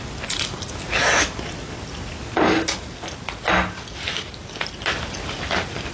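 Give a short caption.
Close-miked eating sounds: chewing and mouth smacks over stew and rice, with small clicks of a wooden spoon and chopsticks.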